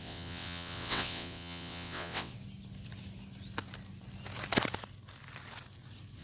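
Kittens scrambling on a laptop keyboard: a soft rustle with scattered light clicks of paws on the keys, over a faint steady low hum.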